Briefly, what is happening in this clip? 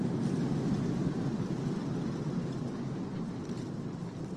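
Airliner cabin noise on the landing roll just after touchdown, with the ground spoilers up.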